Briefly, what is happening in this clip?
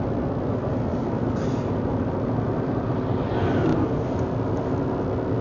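Steady engine and tyre noise heard inside a vehicle's cab while driving at highway speed, with a few brief clicks or rattles along the way.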